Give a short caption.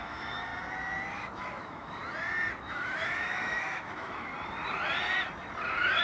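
Radio-controlled car motors whining as the cars drive around, their pitch rising and falling with speed.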